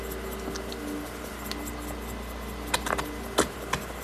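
A faint steady hum, then a few light clicks and taps about three seconds in from a wooden spoon starting to stir thick tomato sauce in a pot.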